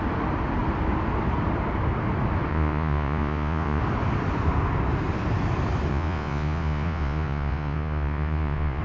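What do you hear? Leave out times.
Boeing 787-8 Dreamliner's GEnx-1B jet engines running at high power as the airliner rolls down the runway: a steady jet roar that grows slowly louder as it nears.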